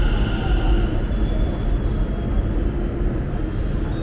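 Delhi Metro train pulling in along the platform and slowing, with a low rumble and a thin, high-pitched wheel squeal that sets in about a second in and rises again near the end.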